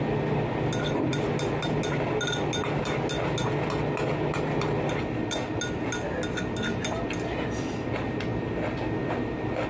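Chopsticks clinking and scraping against a ceramic bowl while food is pushed into the mouth: a quick, uneven run of small clinks starting about half a second in and thinning out near the end.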